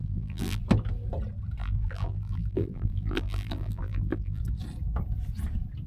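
Wind rumbling on the microphone and water lapping against the boat, with scattered light clicks and knocks at irregular times.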